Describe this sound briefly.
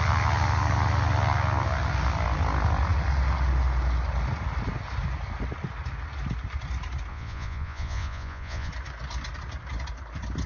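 Radial engine and propeller of a DHC-2 Beaver floatplane running on the water.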